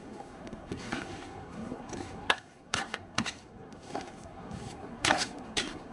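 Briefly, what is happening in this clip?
A metal spoon scraping and clinking against a metal baking tray while diced butternut squash is tossed in it, in irregular clinks and scrapes. A steady low hum runs underneath.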